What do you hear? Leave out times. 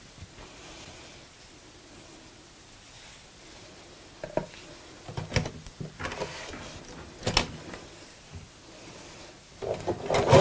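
Fabric and bias binding handled at a sewing machine, with scattered rustles and small clicks.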